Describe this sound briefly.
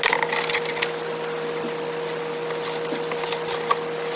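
Scattered small clicks and taps from tools and fingertips handling an iPhone 7 during reassembly, as screws go in and the display is pressed onto the frame. A faint steady hum runs underneath.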